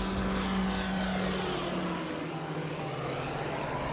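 Single-engine propeller airplane making a low pass, its engine and propeller drone falling in pitch as it goes by.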